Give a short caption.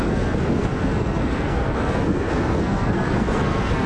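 Wind buffeting the microphone over a steady low rumble, unbroken and even.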